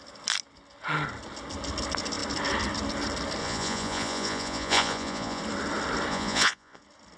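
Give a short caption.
Lawn sprinklers spraying: a steady hiss of water with fine, rapid ticking. It is broken by three sharp knocks and by two brief drops to near silence.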